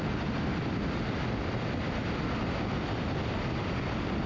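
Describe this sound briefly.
Steady wind noise on the microphone of a BMW R1200GS Adventure motorcycle under way, a dense low rush that does not let up.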